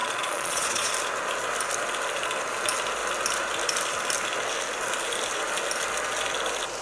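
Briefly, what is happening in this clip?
Xiaomi Mi Vacuum Cleaner Light handheld vacuum running: the motor spins up to a steady whine.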